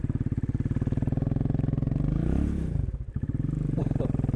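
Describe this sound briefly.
Royal Enfield Classic 500's single-cylinder engine running at low speed, heard from on the bike.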